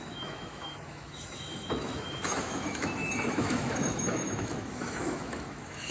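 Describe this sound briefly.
Turnout gear and an SCBA air pack scraping and shuffling against a wooden prop and a tile floor as a firefighter crawls through.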